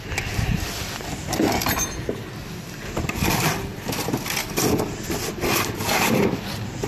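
Irregular rubbing and scraping handling noises as a small jar is closed and objects are moved about on a concrete floor, with one sharp knock a little under one and a half seconds in.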